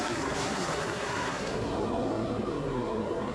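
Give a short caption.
Ocean surf washing up the beach, the foaming whitewash hissing.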